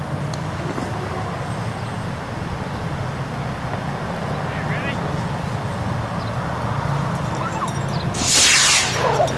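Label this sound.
dog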